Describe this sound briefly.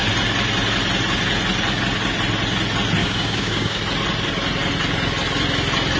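Coach bus engine idling steadily.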